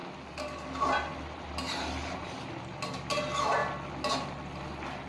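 A metal spatula stirring a thick small-fish curry in a metal karai, with several irregular scrapes against the pan. A steady low hum runs underneath.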